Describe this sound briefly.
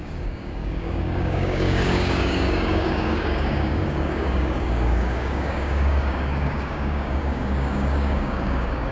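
Street traffic at a crosswalk.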